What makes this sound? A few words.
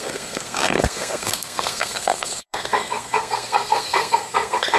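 dog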